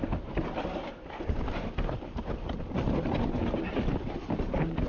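Mountain bike descending a loose, rocky trail: tyres crunching over stones and dirt, with many irregular sharp knocks and rattles from the bike over a continuous rushing noise.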